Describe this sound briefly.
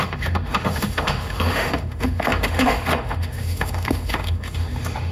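A wrench and bottom bracket tool clicking and clinking on the metal bottom bracket cup of a Wahoo KICKR Bike as the cup is tightened.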